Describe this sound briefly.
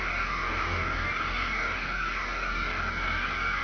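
Camera drone's electric motors and propellers whining steadily.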